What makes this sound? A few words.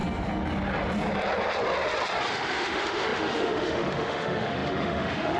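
jet engine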